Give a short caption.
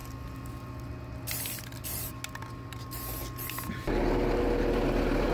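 Scattered clicks and rustling of handling noise over a low hum.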